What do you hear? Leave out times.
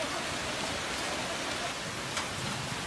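Heavy rain pouring in a steady hiss onto a flooded street.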